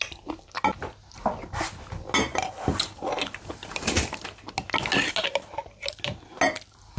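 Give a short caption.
Close-up eating: chewing and crunching halo-halo with crushed ice, with a metal spoon clinking against a glass jar.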